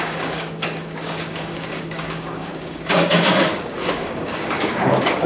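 Balloons being handled: latex balloons rubbing and squeaking against each other and a foil balloon crinkling as it is fixed in place. A louder burst of this rubbing comes about three seconds in and a shorter one near the end.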